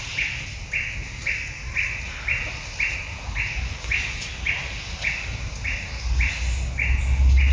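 A bird repeating one short, high call evenly about twice a second. A low rumble swells up near the end.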